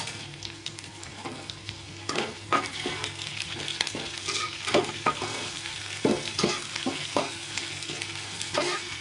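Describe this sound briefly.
Onions, peanuts and cashews sizzling in oil in a metal kadai, with steady frying hiss. A spatula stirring the mix clicks and scrapes against the pan over and over, with a couple of louder knocks.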